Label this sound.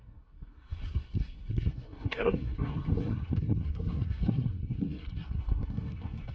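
wind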